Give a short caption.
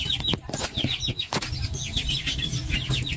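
Bar of soap rubbed quickly back and forth over a wet engraved trophy plate by hand, a fast, fluttering run of short scrubbing strokes.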